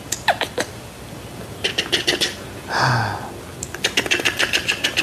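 Fingers scratching a puppy's fur, faint runs of rapid scratchy clicks, with a short breathy sound about two and a half seconds in.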